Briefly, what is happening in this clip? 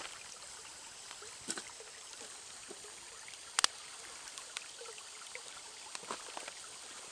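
Small forest creek trickling over stones, with scattered sharp clicks.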